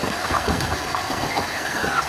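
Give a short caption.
Footsteps of a man and his dogs on a bamboo-slat footbridge.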